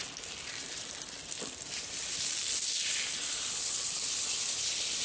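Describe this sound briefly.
Thick beef steak sizzling in fat on a flat iron plate over campfire embers, with scattered small pops and crackles.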